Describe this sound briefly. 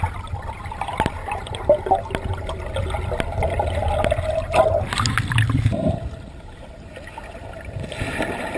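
Underwater sound heard through a camera housing.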